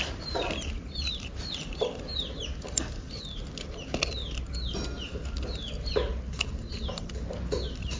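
Chicken chicks peeping: short, high-pitched falling chirps repeated about two to three times a second, over a faint steady low hum.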